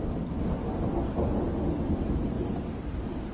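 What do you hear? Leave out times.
Steady rain falling.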